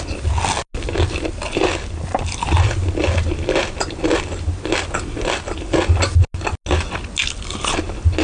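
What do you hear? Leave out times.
Close-miked chewing and crunching of crispy breaded fried food, with irregular sharp crunches. The sound cuts out completely a few times for an instant.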